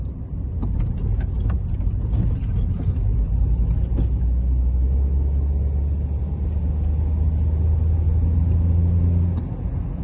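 Engine and road noise inside a moving car's cabin. It becomes a steady low drone about three and a half seconds in and drops away suddenly just before the end. A few light clicks come in the first few seconds.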